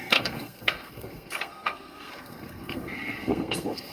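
A few scattered clicks and knocks on the steel upper deck of an empty car-hauler trailer, from someone moving about on it and handling its fittings.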